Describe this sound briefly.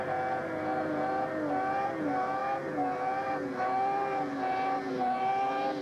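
Two-stroke snowmobile engine held at high revs as the sled skims across open water.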